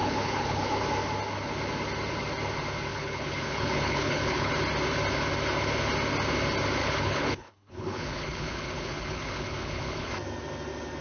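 Small metal lathe running steadily with a low hum while it turns and centre-drills a metal bar. The sound drops out briefly about seven and a half seconds in and comes back quieter.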